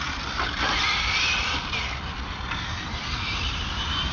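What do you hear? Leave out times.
Several 1/8-scale electric RC GT cars racing, their brushless motors whining, rising and falling in pitch as they accelerate, brake and pass, with several whines overlapping, over a low rumble.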